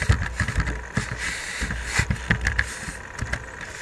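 Computer keyboard keys clicking in quick, irregular succession as a password is typed, over a low background rumble.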